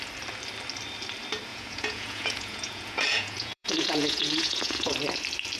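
Potato chunks sizzling and crackling in hot oil in a steel kadai, with a flat metal spatula stirring and scraping them. There is a louder burst about three seconds in and a moment's break, after which the sizzling is louder.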